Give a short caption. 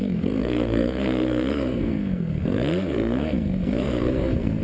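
250 motocross bike engine, heard from a helmet camera, revving up and dropping off again and again as the rider opens and closes the throttle around the track.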